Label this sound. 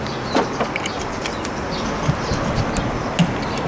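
car door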